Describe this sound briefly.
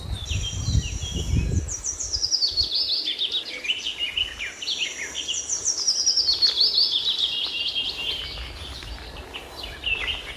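Small songbirds singing in repeated high, trilling phrases that slide downward in pitch, with pauses between bursts.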